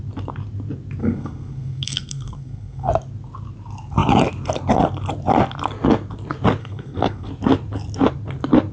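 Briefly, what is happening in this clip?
Lumps of edible chalk being bitten and chewed, with repeated crisp crunches and crumbling.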